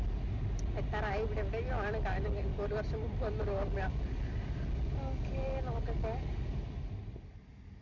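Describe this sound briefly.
Steady low road and engine rumble inside a moving car's cabin.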